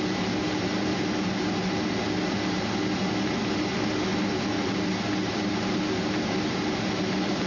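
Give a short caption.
Boeing 767-300 jet engines idling, heard from inside the passenger cabin: a steady hum with a few held tones, the airliner standing on the taxiway waiting to take off.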